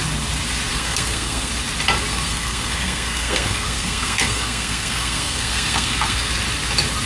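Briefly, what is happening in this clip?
Sliced zucchini sizzling in a frying pan as it is stir-fried and turned with two wooden spatulas, with scattered sharp clacks of the wooden spatulas against the pan.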